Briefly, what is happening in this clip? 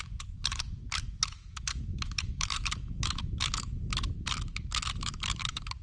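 Rattling antlers knocked and clicked together, first in short scattered groups.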